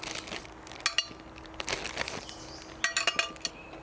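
Metal kitchen tongs clinking and tapping while raw chicken drumsticks are moved into a plastic bag in a glass bowl, with the bag rustling. A quick run of clinks comes about three seconds in.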